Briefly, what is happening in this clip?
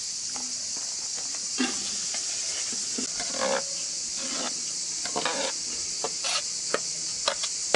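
Steady high-pitched insect chorus.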